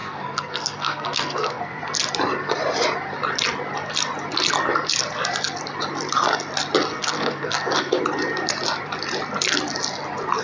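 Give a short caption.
A person chewing a mouthful of fish biryani, with irregular wet smacking and clicking mouth sounds. A hand squishes and scoops the rice off a banana leaf.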